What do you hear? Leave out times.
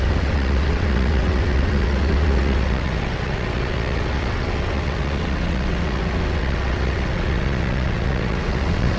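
Pratt & Whitney PT6A turboprop engine of an A-29 Super Tucano starting.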